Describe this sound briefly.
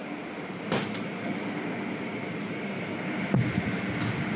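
Automatic tunnel car wash machinery running: cloth-strip brushes and foam applicators working over a car, with a steady mechanical rumble and a faint high whine.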